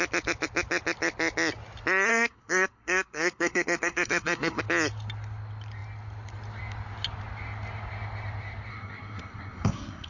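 Duck call blown in a fast run of quacks for about two seconds, then one longer note and a second run of quacks that trails off about four and a half seconds in. A single sharp snap comes near the end.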